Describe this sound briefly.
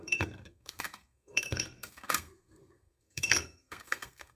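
Dishes and utensils clattering.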